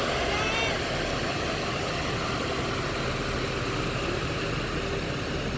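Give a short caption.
Diesel bus engine running at low speed as the coach pulls away, a steady low rumble under the busy background noise of a bus terminal.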